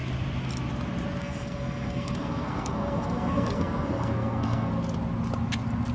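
Car on the move: steady engine and road noise with a low hum, and scattered light clicks.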